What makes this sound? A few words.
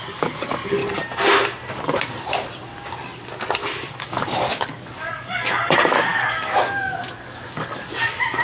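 rooster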